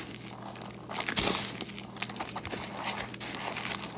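Hands pressing batter-coated puffball mushroom slices into crushed Frosted Flakes in a plastic container, making irregular crinkling and crackling, a little louder about one and a half seconds in.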